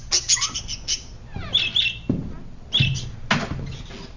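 Parakeet chirping: a few short chirps about two seconds in and again about three seconds in, over scattered soft knocks.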